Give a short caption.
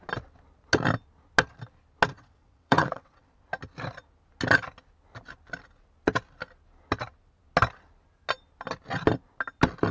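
A hand pick striking stones and packed earth in a dig hole.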